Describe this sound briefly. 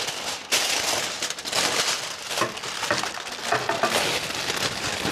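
Wrapping crinkling and rustling as it is folded and pressed around a banana-leaf fish parcel.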